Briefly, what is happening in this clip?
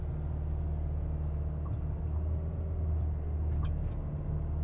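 Kubota RX-503S mini excavator's diesel engine running steadily, heard from the operator's seat, with a few faint light knocks as the bucket works the soil.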